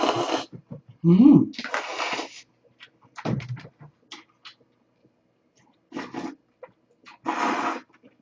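Slurping noodles out of cold soy-milk broth in a few noisy slurps, with small wet clicks of chewing between them, then sips of broth drunk straight from the bowl near the end. A short low voice-like sound about a second in is the loudest moment.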